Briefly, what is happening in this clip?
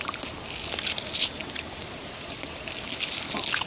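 Steady high-pitched chorus of summer insects, with scattered soft rustles and snaps as a hand brushes through and handles goldenrod and grass stems.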